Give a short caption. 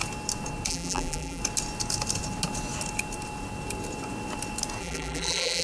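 Typing on a computer keyboard.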